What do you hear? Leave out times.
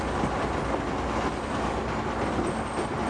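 Train running through a rail tunnel: a loud, steady rumble and rattle of the wheels on the track, with a steady low drone through most of it.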